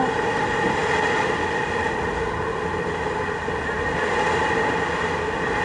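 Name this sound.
sailboat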